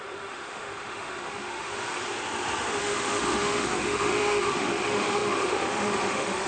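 Tobu 10000 series electric commuter train approaching and passing through the station without stopping. Its running noise grows steadily louder as it nears, then holds at full loudness as the cars go by close, with a steady hum running under the rumble of the wheels.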